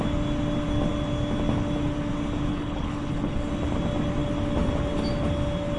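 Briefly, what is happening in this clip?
Interior running sound of a JR East 701-series electric multiple unit motor car with a renewed VVVF inverter: a steady rumble of wheels on rail and a couple of even humming tones from the drive under the floor, the train holding a steady speed.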